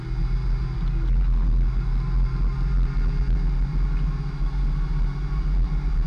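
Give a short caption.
Kawasaki ZX-6R Ninja 600's inline-four engine running under way.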